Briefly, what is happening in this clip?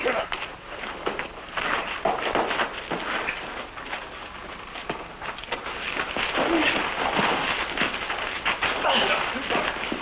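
Fistfight in a dirt street: repeated punch impacts and scuffling feet, with men's grunts and shouts.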